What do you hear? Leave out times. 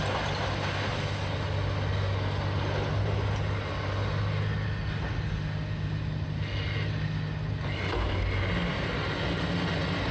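A heavy engine running steadily, its low drone swelling and easing.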